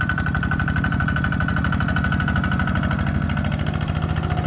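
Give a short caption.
Single-cylinder diesel engines of two-wheel tractors (power tillers) chugging steadily as they drive across a rice field.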